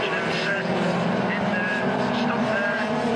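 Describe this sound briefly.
Several racing kart engines buzzing at once, their pitches rising and falling as the karts accelerate and brake around the circuit.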